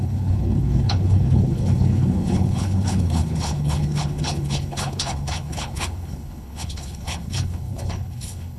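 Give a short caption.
Socket ratchet clicking in quick runs as a ground-wire bolt on the truck's frame is turned out.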